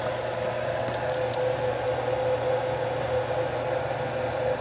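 Steady machine hum with a high steady tone and a lower hum underneath, with a few faint ticks about a second in.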